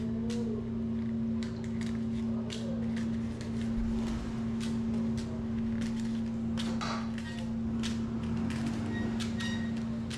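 Light clicks and rustles of paper muffin liners being separated from a stack and set into a metal muffin tin, over a steady low machine hum.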